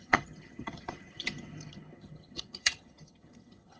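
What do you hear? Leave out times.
A string of sharp clicks and taps from small hard objects handled on a craft table, about eight in all.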